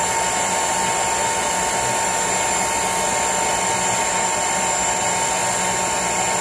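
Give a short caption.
Hot-air rework gun blowing steadily, a constant airy hiss with a thin high whine, as it heats the solder joints of a router's power switch to desolder it from the circuit board.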